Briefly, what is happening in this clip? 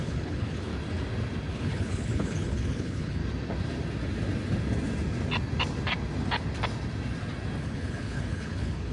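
Empty coal cars of a freight train rolling past: a steady low rumble of steel wheels on rail with clickety-clack and knocks.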